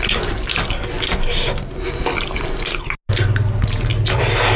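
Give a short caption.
Eating by hand: fingers squelching basmati rice through oily chicken curry, meat pulled from chicken leg bones, and wet chewing and lip smacking, made of many small clicks and wet crackles. A few brief total silences break it up.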